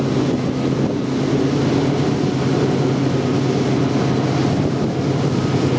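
Long train of loaded coal hopper cars rolling through the gorge far below: a steady, unbroken rumble with a low hum running under it.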